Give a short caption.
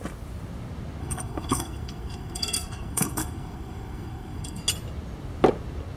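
Scattered sharp metallic clicks and clinks, a dozen or so at irregular intervals, from metal parts being handled on a homemade band sawmill.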